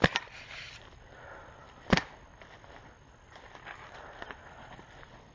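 Two sharp cracks of paintball marker shots about two seconds apart, the first followed at once by a quieter second crack.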